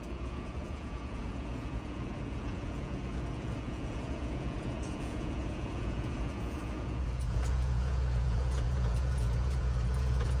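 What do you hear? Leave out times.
Tractor engine running steadily, heard from inside the cab.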